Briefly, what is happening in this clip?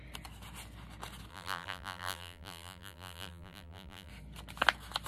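A sheet of printed paper being scrunched and crinkled by hand to distress it.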